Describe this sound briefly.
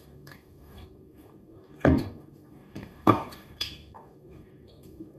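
Metal fork clinking and scraping against a glass bowl, with small mouth and chewing clicks between.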